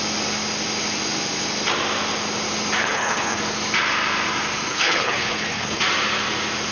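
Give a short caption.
Steel plate rolling machine running as it bends a thick steel plate into a cylinder: a steady mechanical hum with a constant low drone.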